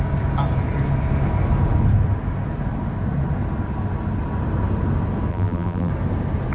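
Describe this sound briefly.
Road and engine noise heard inside the cabin of a moving Honda Civic: a steady low rumble from driving on a highway.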